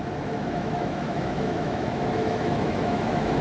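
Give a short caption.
Indian Railways electric-locomotive-hauled passenger trains: a steady rumble swells as a train runs in.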